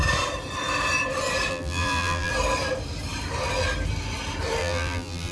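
A cow being milked by hand into a steel bucket: squirts of milk hit the metal pail in a steady rhythm of strokes about a second apart, with a ringing tone.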